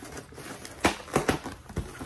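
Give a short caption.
Packaging and small items being handled and opened by hand.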